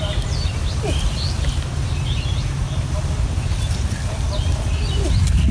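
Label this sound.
bird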